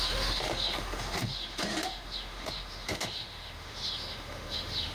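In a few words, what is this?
vehicle interior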